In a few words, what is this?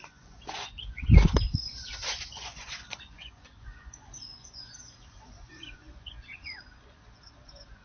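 foliage rustle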